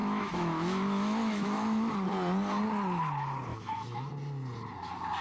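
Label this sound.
rally car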